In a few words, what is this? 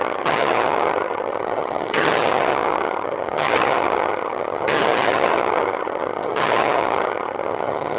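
pistol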